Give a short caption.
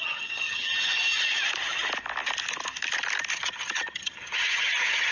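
Audio of a helicopter crash recorded from inside the cabin: screaming voices over a steady, high-pitched warning alarm.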